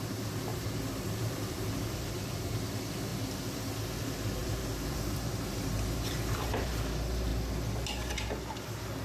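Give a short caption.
Mutton pieces sizzling and frying in an aluminium pressure cooker while a steel ladle stirs them, the ladle clinking and scraping against the pot many times.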